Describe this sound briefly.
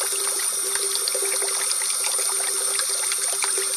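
Water from a stainless steel drinking fountain (bubbler) streaming into its metal bowl, splashing and running down the drain.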